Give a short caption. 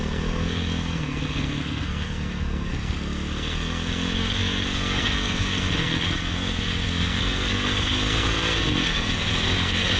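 Off-road trail motorcycle engine running under load. Its pitch climbs steadily and drops back sharply several times as the rider shifts gears.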